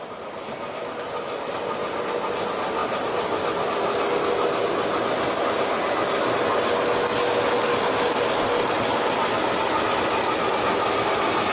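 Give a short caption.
O scale model trains running on the layout's track: a steady rumble with rapid clicking of wheels over the rails and the hum of the locomotives.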